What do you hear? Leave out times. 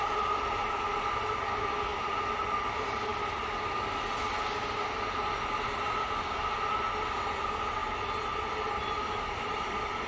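Intermodal container freight train rolling past behind an electric locomotive.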